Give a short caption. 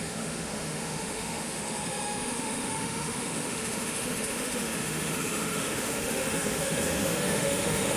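Eurocopter EC135 air ambulance helicopter's twin turbine engines spooling up on the ground during start-up, a rising whine growing steadily louder as the rotor gathers speed.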